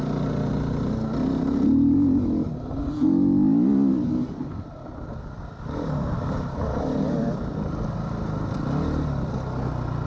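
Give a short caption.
Dirt bike engine under way, revving up and down through the gears.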